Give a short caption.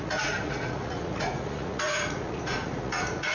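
Stainless steel dog bowls clinking and knocking together as a dog licks them clean and nudges them about.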